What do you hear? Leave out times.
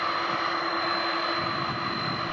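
Jet airliner engines running, a steady rush with a constant high-pitched whine and a lower hum.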